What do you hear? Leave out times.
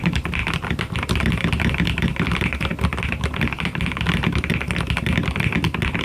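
Fast, continuous typing on mechanical keyboards: a dense, unbroken clatter of keystrokes.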